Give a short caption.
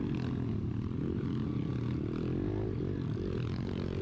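Small single-cylinder four-stroke pit bike engine running under load on a dirt trail, heard from the riding bike itself, its revs rising and falling with the throttle.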